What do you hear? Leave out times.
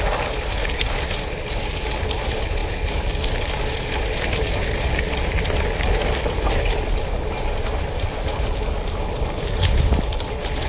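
Tyres rolling over gravel.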